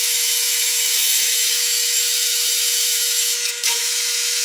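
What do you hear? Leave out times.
Metal lathe running steadily with a constant whine and hiss as the front of a freshly cut external thread is relieved.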